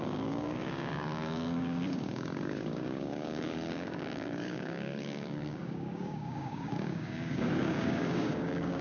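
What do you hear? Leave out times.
Several supermoto motorcycles racing on a tarmac track. Their engines overlap and rise and fall in pitch over and over as the bikes accelerate and back off.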